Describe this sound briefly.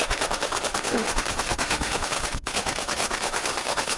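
Ice rattling hard inside a copper tin-on-tin cocktail shaker being shaken vigorously: a fast, even rhythm of hits.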